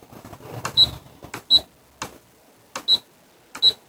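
Brother ScanNCut CM350 touchscreen giving a short high key-press beep for each letter tapped on its on-screen keyboard with a stylus: four beeps about a second apart, each with a faint tap.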